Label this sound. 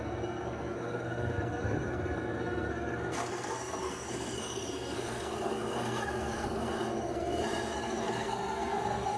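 band saw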